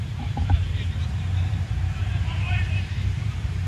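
Steady low rumble of pitch-side ambience, with faint distant shouts about halfway through.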